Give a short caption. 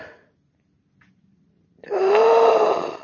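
A woman's distressed wordless voice: two short breathy cries.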